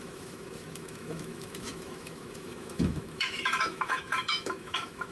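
Lit gas log burner in a fireplace insert hissing steadily. About three seconds in comes a dull thud, then a quick run of metallic clinks and clatter as metal parts are handled in the firebox.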